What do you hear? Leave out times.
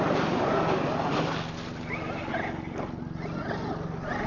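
Traxxas X-Maxx RC monster truck's VXL-8s brushless electric motor and drivetrain running in about six bursts of throttle, each a whine that climbs and falls in pitch, with dips between the runs.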